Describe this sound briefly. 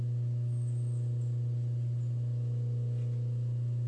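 Steady low electrical hum with a few fainter overtones above it, as from a motor or transformer running in the shop, unchanged throughout, with a few faint light ticks.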